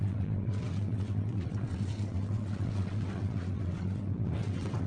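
Wire shopping cart rolling across a hard terrazzo floor: a steady low rumble from the wheels, with clicks and rattles from the basket and its load.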